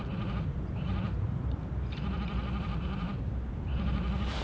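Frogs calling in bouts of rapid, rattling pulses, several in a row, over a steady low rumble. A noisy hiss rises near the end.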